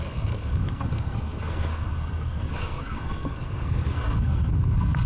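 Wind rumbling on the microphone over water moving along a fishing kayak's hull as a hooked fish tows it, with a few faint clicks and squeaks; the rumble grows louder toward the end.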